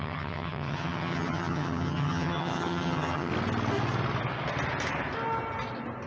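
A road vehicle passing, its engine hum and tyre noise growing louder to a peak about halfway through and then fading away.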